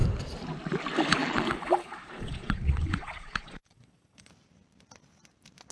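A canoe being worked through brush and a fallen spruce in a shallow river: a loud knock on the hull, then water splashing and gurgling, branches scraping and more knocks. This cuts off suddenly about four seconds in, leaving near silence with faint ticks of a campfire crackling.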